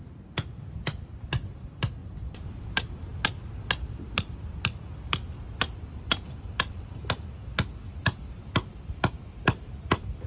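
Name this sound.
hammer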